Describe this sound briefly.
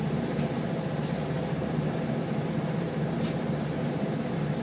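Inside the cabin of a Wright Solar–bodied Scania single-deck bus, the diesel engine idles with a steady low drone while the bus stands at a stop.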